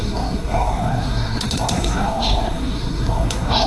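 A few faint computer mouse clicks, several bunched together a little under halfway through and another near the end, over a steady low background hum.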